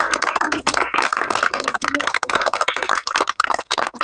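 A group of people clapping, many fast overlapping claps, with some voices mixed in.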